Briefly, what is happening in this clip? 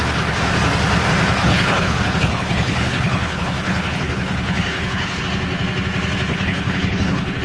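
A tugboat's diesel engine running with a steady low, rhythmic throb.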